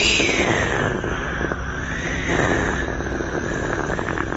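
Slow, drawn-out slurping of custard from a bowl: a steady rough sound that dips a little in pitch at the start, with a few small clicks near the end.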